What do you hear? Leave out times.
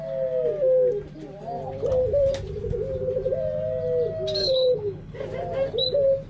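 Several captive turtle doves (burung puter) cooing over and over, their arched coos overlapping, with short high chirps of small birds scattered above them. A low hum comes and goes underneath.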